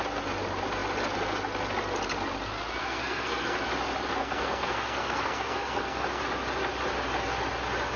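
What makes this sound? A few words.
bulldozer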